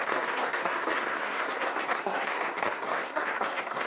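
A small audience applauding steadily, many hands clapping at once.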